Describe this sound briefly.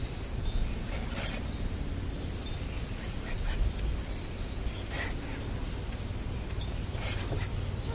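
A fishing reel being cranked against a heavily loaded rod while a hooked fish is fought from a small boat.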